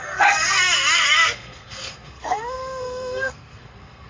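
Baby vocalizing: a loud, wavering wail lasting just over a second, then about a second later a steadier, quieter drawn-out 'aaah'.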